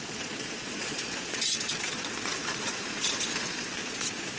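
Sauce-glazed gar pieces sizzling on a wire grill grate over high flames, the sugary sauce caramelizing at full heat. A few sharp clicks sound as metal tongs turn the pieces on the grate, the loudest about one and a half seconds in.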